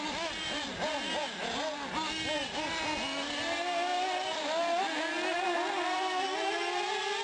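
Several nitro-powered 1/8-scale RC off-road trucks and buggies racing, their small two-stroke glow engines buzzing and revving, the pitch swinging up and down with the throttle. From about three and a half seconds in, one engine holds a long, rising whine as it runs at full throttle.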